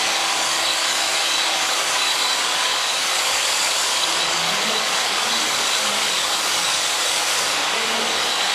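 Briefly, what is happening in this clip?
A steady, loud hiss with a thin high whine running through it, unchanged in level throughout.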